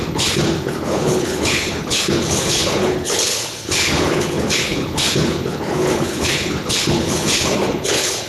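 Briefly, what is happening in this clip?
2D CNC wire bending machine running, its wire feed and bending head making rapid, irregular clicks and clacks as steel wire is fed and bent.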